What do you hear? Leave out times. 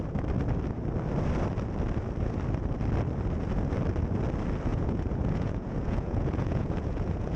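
Trail motorcycle engine running as the bike rides along, heard from a helmet-mounted camera, with wind buffeting the microphone.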